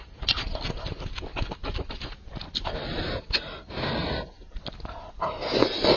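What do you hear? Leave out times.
Close-miked eating of glass noodles in spicy broth: wet chewing and mouth clicks throughout, with longer noisy slurps of noodles.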